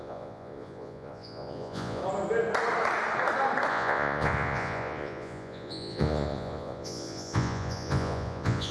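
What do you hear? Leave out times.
A basketball bouncing on a hardwood court in a large, mostly empty sports hall, heard as short sharp knocks, with people talking through much of it.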